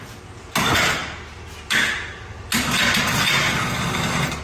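Four sharp knocks and clunks, about a second apart, from the strap-and-bracket lifting rig holding a suspended jet ski as it is handled and lowered, with a low hum under the later ones.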